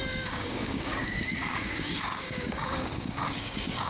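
Hoofbeats of a horse cantering on dry grass, a steady stream of dull thuds, with a regular puff of breath about every half second in time with the stride.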